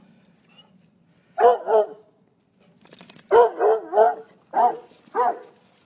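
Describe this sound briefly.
A dog barking in short, high barks.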